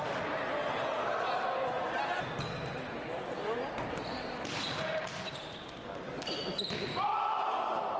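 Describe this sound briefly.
A volleyball being struck during a rally, with sharp hits echoing in a gymnasium over the chatter and calls of players and spectators.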